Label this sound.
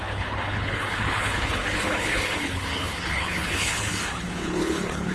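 traffic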